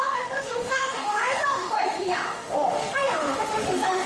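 Crowd of spectators chattering, many voices overlapping, children's voices among them.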